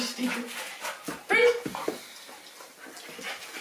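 Dog whining in three short, high notes, then a louder yelp about one and a half seconds in.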